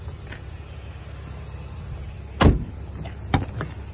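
Jeep Wrangler doors being shut and opened: a loud thump about two and a half seconds in, then a sharper knock and a few latch clicks about a second later, over a steady low rumble.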